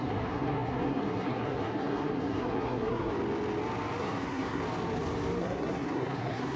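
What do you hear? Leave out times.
A field of dirt-track modified race cars running at racing speed around the oval, their V8 engines making a loud, continuous blend of engine notes that rise and fall as the cars go by.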